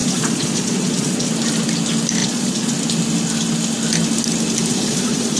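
A few faint metallic clicks as a ratchet and socket extension work on an outboard's anode bolt, the clearest about two and a half seconds in. Under them runs a steady low hum with a hiss like running water.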